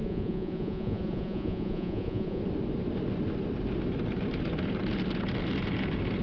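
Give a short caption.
Automatic tunnel car wash heard from inside the car: spinning cloth brushes and water spray beating on the body and windshield make a steady, heavy low rumble.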